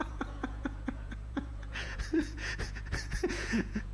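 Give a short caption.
Laughter.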